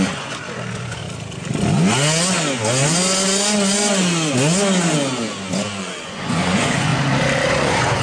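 Dirt bike engine revved hard in several rising and falling bursts as the bike is bogged in a deep muddy rut, its rear wheel spinning and throwing mud.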